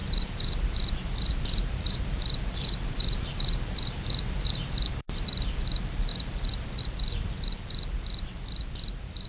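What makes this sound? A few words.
cricket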